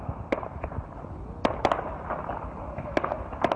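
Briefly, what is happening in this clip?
Gunfire from an armed clash.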